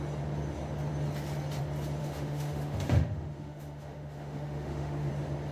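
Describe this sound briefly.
Steady hum of a small electric fan motor.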